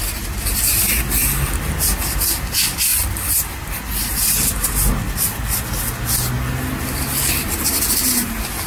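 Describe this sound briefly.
A swan feather dragged across Wenzhou unbleached paper in ink strokes: an irregular run of short, scratchy brushing sounds.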